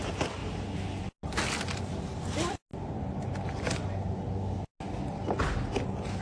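Shopping cart rolling and rattling, with sharp clicks of plastic food containers being handled. The sound cuts out completely for an instant three times.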